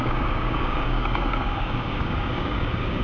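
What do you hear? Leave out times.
O scale model train running along the track.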